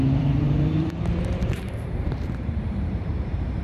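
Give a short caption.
Car engine accelerating hard.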